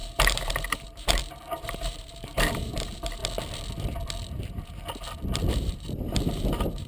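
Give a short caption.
Irregular knocks, clicks and rattles as a 36-inch Coker unicycle's knobby tyre rolls down a rocky dirt trail, heard through the frame-mounted camera, over a rough rumble.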